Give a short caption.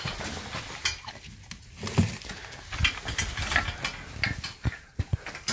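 Orange plastic slow-feeder bowl of dry kibble being handled, the kibble rattling and the bowl clattering in irregular clicks and knocks.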